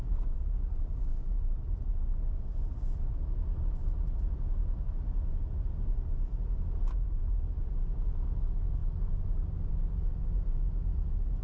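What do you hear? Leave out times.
Car running with a steady low rumble of engine and road noise.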